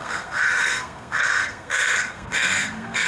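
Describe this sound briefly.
Crow cawing.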